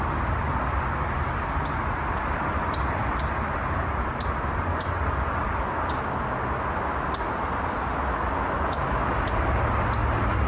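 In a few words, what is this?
birds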